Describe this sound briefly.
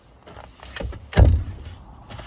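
Leather SUV seat being wiped and brushed by hand: soft rubbing and handling noises with a few knocks.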